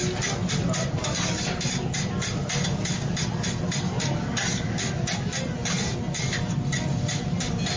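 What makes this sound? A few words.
cooking utensils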